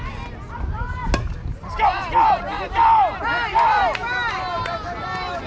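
Children shouting and calling out in high voices, loudest a little after the middle. Just before the shouting starts there is a single sharp crack.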